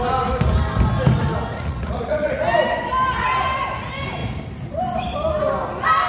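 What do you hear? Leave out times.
Basketball bouncing on a wooden gym floor, sharp repeated impacts, with indistinct voices of players and onlookers echoing in a large sports hall.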